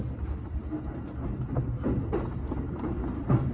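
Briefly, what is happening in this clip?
JR Yokohama Line E233-series electric train pulling away and gathering speed, heard from the driver's cab: a low running rumble that grows louder, with clicks as the wheels pass over rail joints and points.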